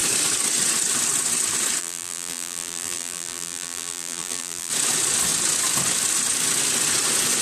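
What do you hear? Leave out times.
Automatic paper straw counting and packing machine running steadily, with a constant mechanical hum and hiss and light clicking as the straws are counted and carried along in bundles.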